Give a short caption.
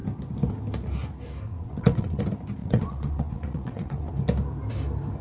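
Typing on a compact white computer keyboard: a steady, irregular run of light key clicks as she types out an article.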